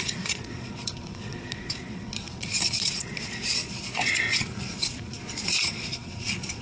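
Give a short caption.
Cardboard record sleeves rubbing and scuffing against each other as vinyl LPs are flipped through in a bin: a string of short, irregular, faint swishes and scrapes.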